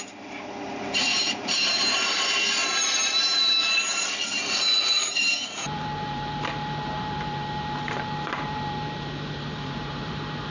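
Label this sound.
bandsaw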